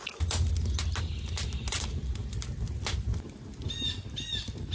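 Wood campfire crackling with scattered sharp pops over a low steady rumble. A bird chirps a few short arched notes about four seconds in.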